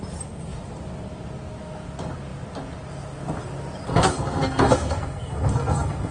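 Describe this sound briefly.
Kobelco excavator's diesel engine running steadily, with sharp knocks and scrapes of the bucket against rock.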